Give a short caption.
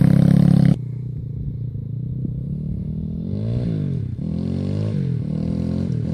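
Forza 140cc pit bike's single-cylinder four-stroke engine revving hard and shifting up again and again, its pitch rising and falling with each gear.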